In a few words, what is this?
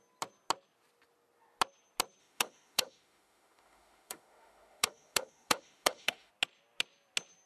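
power saw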